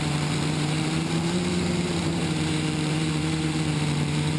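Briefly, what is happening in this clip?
FPV model aircraft's electric motors and propellers running, heard through the onboard camera; the pitch rises and falls with the throttle.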